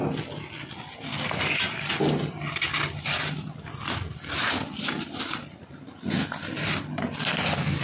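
Paper towel rustling and crinkling in irregular bursts as it is wrapped around rolled flatbreads by hand, with a low steady hum underneath.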